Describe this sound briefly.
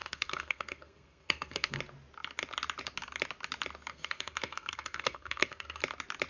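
Typing on a custom 60% mechanical keyboard: lubed Gateron Hippo switches on a brass plate in a resin case, with PBT keycaps.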